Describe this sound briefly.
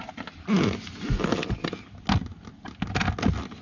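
Cordless DeWalt screwdriver backing Phillips screws out of a car's lower dash panel.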